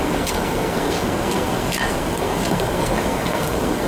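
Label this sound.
kitchen utensils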